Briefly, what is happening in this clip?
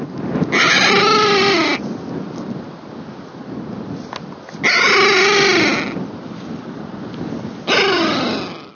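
Seabird calls from several spliced recordings.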